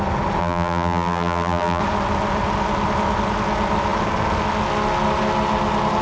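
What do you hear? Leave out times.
DJI Phantom FC40 quadcopter's four electric motors and propellers buzzing steadily in flight, heard up close from the camera on the drone itself. Several tones sit on top of each other and waver slightly in pitch as the motors adjust speed.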